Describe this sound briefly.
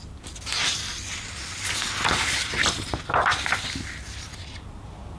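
Sheets of paper rustling and sliding over one another as a printed page is laid on the pile.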